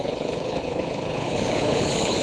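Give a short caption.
Dirt bike engine heard from on board the riding bike, rising and falling with the throttle along a motocross track.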